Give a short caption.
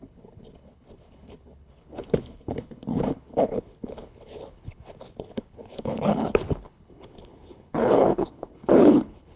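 Zippers joining the panels of a truck bed liner pulled closed in several short runs, mixed with the rustle of the heavy mats shifting.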